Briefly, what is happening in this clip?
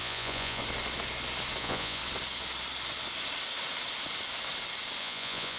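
AgustaWestland AW119 Koala's single turboshaft engine running steadily on the ground: an even, high turbine hiss and whine.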